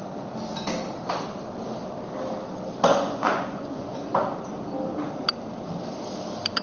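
Eating utensils knocking and clinking against a ceramic rice bowl: a few dull knocks, the loudest about two and a half seconds in, then short ringing clinks near the end, over a steady background hum.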